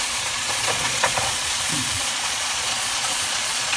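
Steady sizzle of hot oil: beef hamburger patties frying with sliced onions in a pan, beside a pot of French fries deep-frying in bubbling oil.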